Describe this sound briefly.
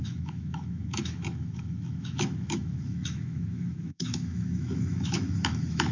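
Irregular clicking of typing on a computer keyboard over a steady low background noise.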